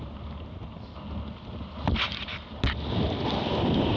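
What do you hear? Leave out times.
Water rushing and splashing along a Laser Radial dinghy's hull at the waterline.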